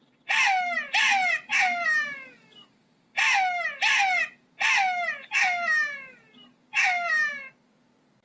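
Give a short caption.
Jackal calling.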